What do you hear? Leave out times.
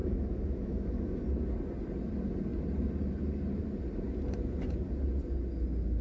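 Car engine and tyre rumble heard from inside the cabin while driving, a steady low drone whose engine pitch rises and falls a few times as the car speeds up and slows, with a few faint clicks.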